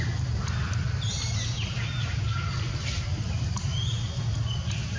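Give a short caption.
Many short bird chirps and calls, some falling in pitch, scattered over a steady low rumble.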